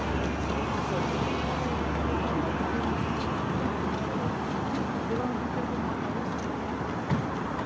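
Steady road traffic on a busy city street, cars and buses going by, with people's voices in the background. A single short knock near the end.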